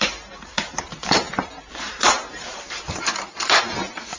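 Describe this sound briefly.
Scattered sharp clicks and knocks of gear being handled: a drain inspection camera's cable reel being worked and packed into its hard carrying case.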